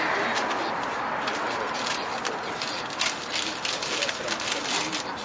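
Busy street-market background noise with faint distant voices, over which come a scatter of small clicks and rustles as a crepe is folded and handled at the stall; one sharper click stands out about three seconds in.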